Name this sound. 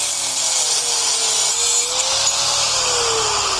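angle grinder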